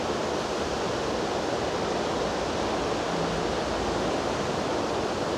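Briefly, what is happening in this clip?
River water rushing steadily over a shallow, broken riffle.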